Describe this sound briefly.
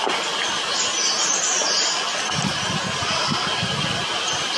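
Cicadas calling in a steady, continuous drone.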